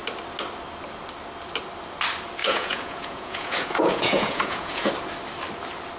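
Light scattered clicks and small scrapes of pliers and a plastic quick-connect fuel line connector being squeezed at its release tabs and wiggled, the connector not yet letting go. One louder click comes about two and a half seconds in, and a short run of scraping follows a little over a second later.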